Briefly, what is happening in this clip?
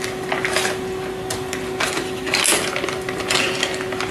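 Clear plastic parts bag crinkling as it is handled, and small plastic washers clicking down onto a table, in a string of irregular light clicks and rustles.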